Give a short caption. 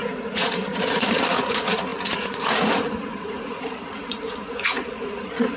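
Crunching a cheddar bacon potato chip.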